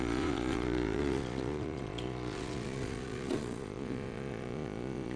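Delonghi Dedica's vibratory pump humming steadily while pulling a shot, its pump power held back by a light dimmer on the pump circuit. The hum drops a little about a second in, as the dimmer is turned from its maximum toward its minimum setting. A single sharp click about three seconds in.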